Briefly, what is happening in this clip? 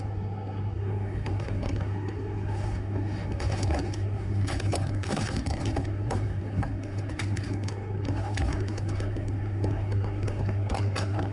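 Clear plastic packaging tray and booster packs being handled: scattered crinkles and sharp clicks.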